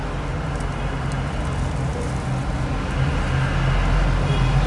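Steady low machine hum, with a few faint ticks.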